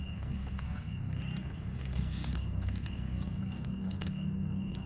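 Cat chewing a piece of food: faint, irregular clicks of its bites over a steady low hum.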